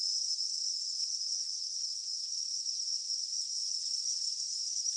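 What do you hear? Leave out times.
A dense chorus of farmed crickets chirping without a break, a steady high-pitched trill, with a few faint ticks and rustles beneath it.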